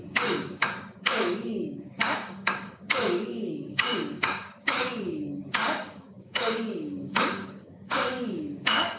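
Rhythmic beat-keeping for a Bharatanatyam adavu (Kudhithu Mettu Adavu): sharp percussion strikes that ring on, about one and a half a second, some in quick pairs, each with a chanted syllable that falls in pitch.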